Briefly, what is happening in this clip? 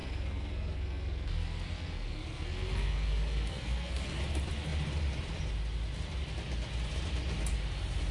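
Scania N230UB single-decker bus's engine and drivetrain heard from inside the saloon while it drives: a steady low drone.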